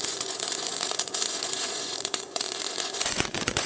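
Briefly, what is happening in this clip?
MIG welding arc on thick steel plate: the arc strikes suddenly and crackles and sizzles steadily as a bead is run.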